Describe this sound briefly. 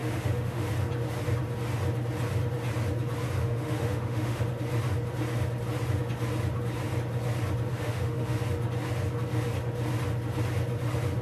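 Whirlpool Supreme belt-drive top-loading washer with its basket spinning: a steady motor-and-transmission hum with a constant mid-pitched whine, unchanging throughout.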